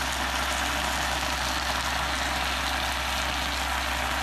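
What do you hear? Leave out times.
Vinegar poured onto the hot griddle plate of an electric indoor grill, sizzling.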